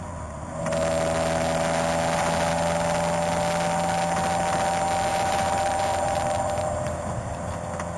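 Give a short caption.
Toyota AW11 MR2's four-cylinder engine, breathing through a TRD header and R6 titanium muffler, running under way with a steady exhaust note whose pitch drifts slowly with speed.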